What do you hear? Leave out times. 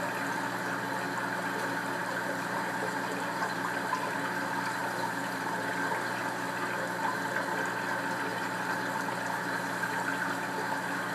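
Steady rush of water and pump hum from a reef aquarium's circulation and filtration.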